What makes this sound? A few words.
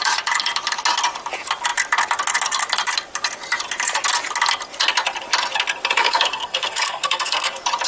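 scraping tool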